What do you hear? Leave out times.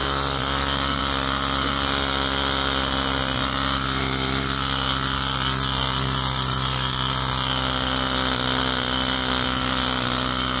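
Ingersoll Rand Model 125 pneumatic needle scaler running steadily, its needles hammering against spalled concrete to knock off the loose, frost-damaged surface. The sound is a loud, continuous buzzing rattle that holds an even level throughout.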